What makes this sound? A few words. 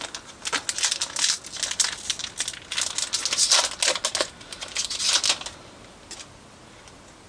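booster pack wrapper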